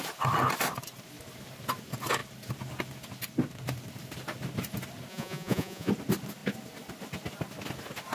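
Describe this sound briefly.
Chopped onion and garlic dropped into hot oil in a steel wok, sizzling at once.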